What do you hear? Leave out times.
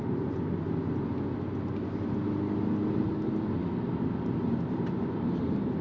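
Steady road and wind noise inside the cabin of a BMW 220d xDrive Gran Coupe cruising at Autobahn speed, with the low hum of its two-litre four-cylinder diesel underneath.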